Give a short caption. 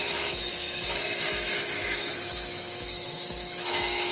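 Grizzly bandsaw cutting a thin strip from a block of ebony: a steady motor hum under the rasping hiss of the blade in the dense wood.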